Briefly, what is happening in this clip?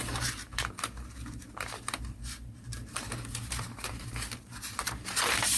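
A sheet of origami paper being folded and creased by hand.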